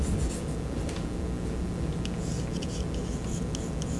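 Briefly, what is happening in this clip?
Pencil scratching on drawing paper.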